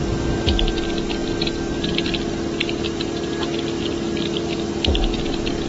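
Rapid, irregular typing clicks, like keys being struck, over a steady low hum, with a soft thump about half a second in and another near the end.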